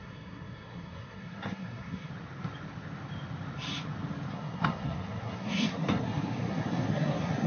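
Single-car diesel railbus approaching and passing close by, its engine running and growing steadily louder, with a few sharp clicks from the wheels on the track.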